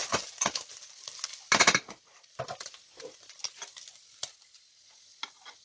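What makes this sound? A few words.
knife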